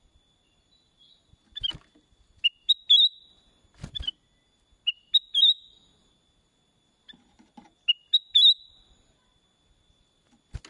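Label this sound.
bulbul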